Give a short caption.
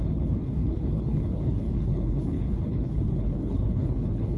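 Steady cabin roar of a Boeing 737-900ER in descent, heard from a seat over the wing: its CFM56-7B turbofan engines and the rush of air past the fuselage make a deep, even rumble, with a faint steady whine above it.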